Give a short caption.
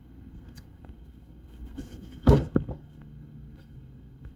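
The ink-roller armature of a 1914 Blickensderfer typewriter being lifted and handled.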